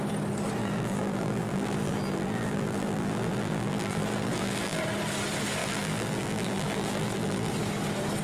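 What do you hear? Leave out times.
Volvo EC290C excavator's diesel engine running steadily under load during demolition, with bricks and roof debris crashing and rattling down at intervals.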